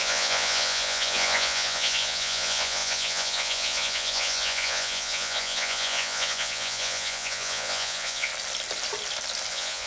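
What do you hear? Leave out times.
Paneer cubes sizzling steadily as they shallow-fry in hot oil in a kadai, with a few sharp clicks of a metal spatula against the pan as they are turned.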